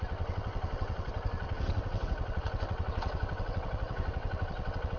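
An engine running steadily with an even low throb, about ten pulses a second.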